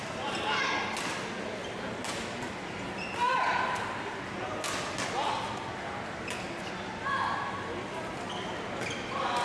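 Badminton rally: racket strings sharply smacking a shuttlecock about every second or two, in a large echoing hall, with voices in the background.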